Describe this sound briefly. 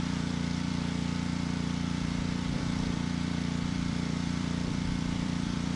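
Pressure washer running steadily: an even motor hum under the hiss of the water spray.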